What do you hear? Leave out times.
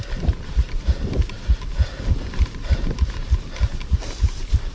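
Mountain bike ridden over dirt singletrack: tyres rumbling on the trail and the bike rattling and knocking over bumps, with wind buffeting the chest-mounted action camera's microphone.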